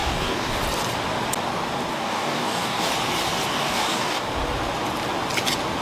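Steady rushing background noise, with a few light clicks and taps from knife work on a large fish.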